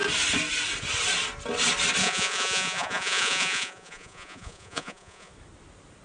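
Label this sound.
cooking pot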